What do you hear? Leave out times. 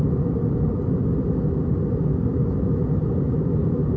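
Steady in-cabin drone of an Airbus A319-100 airliner on its approach, from its CFM56 turbofan engines and the airflow over the fuselage. It is a constant low rush with no change in pitch or level.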